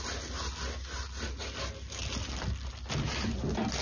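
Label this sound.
packaging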